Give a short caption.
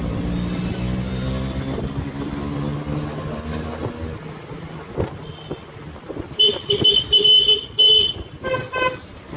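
Auto rickshaw engine running under the rider, its pitch rising and falling as it speeds up and slows in traffic.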